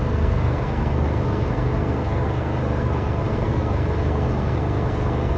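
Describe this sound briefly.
Scania R450's 13-litre inline-six diesel idling steadily, heard from inside the truck's cab.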